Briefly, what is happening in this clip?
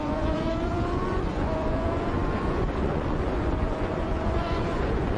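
Sport motorcycle engine accelerating hard.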